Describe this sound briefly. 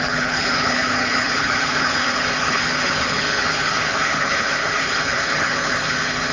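Vacuum cream mixer's electric motors running steadily, a constant mechanical hum with a high whine over it.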